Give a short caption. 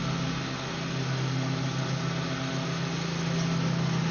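Rear-loader garbage truck's diesel engine running.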